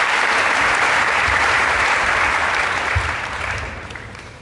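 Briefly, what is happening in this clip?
Concert hall audience applauding steadily.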